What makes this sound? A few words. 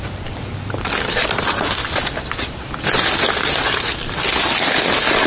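aluminium foil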